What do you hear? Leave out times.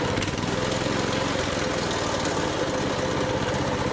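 Coleman CT200 mini bike's 196cc single-cylinder engine idling steadily at about 1750 rpm, its idle just turned down so the bike no longer takes off on starting.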